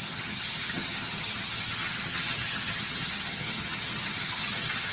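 Ribeye steak frying, a steady quiet sizzle with a faint low hum beneath it.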